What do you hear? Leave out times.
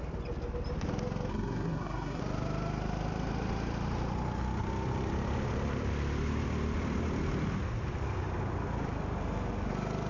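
Go-kart's small petrol engine running hard, heard up close, its pitch rising and falling over and over as the throttle is worked through the corners.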